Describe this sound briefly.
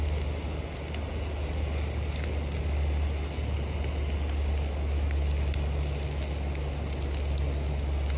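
Wood fire crackling.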